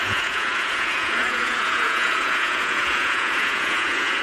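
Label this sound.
static noise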